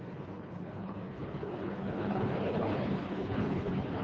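Steady background rumble with a low hum, growing louder about one and a half seconds in and holding.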